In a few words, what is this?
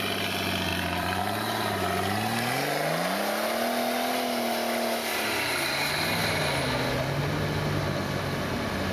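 buggy engine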